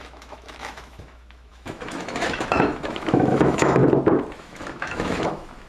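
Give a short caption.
Glassware, dishes and boxes clinking and knocking as they are lifted out of a woven plastic shopping bag and set down on a table, with rustling of the bag. There are several sharp knocks.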